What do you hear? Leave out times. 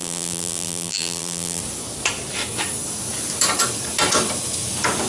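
Wrench and ratchet work on the sway bar end link nuts of a 2003 Ford Ranger, tightening them to even up the exposed thread on both sides: scattered metallic clicks and clinks.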